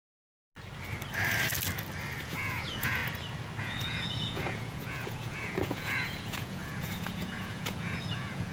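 Birds calling outdoors, faint: many short calls repeating, after about a second of silence at the start. A few faint clicks come in between, the loudest about five and a half seconds in.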